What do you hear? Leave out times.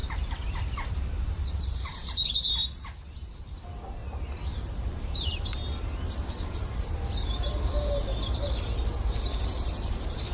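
Birdsong: several birds chirping and trilling over a steady low rumble.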